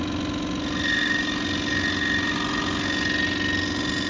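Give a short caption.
Scroll saw running steadily with its motor hum, its blade cutting through a small wooden block in three louder stretches, with quieter running between them as the piece is turned.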